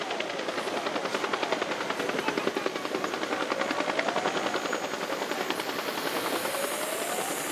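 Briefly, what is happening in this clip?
Military helicopter with a two-blade main rotor hovering low over water, the rotor beating steadily over the engine.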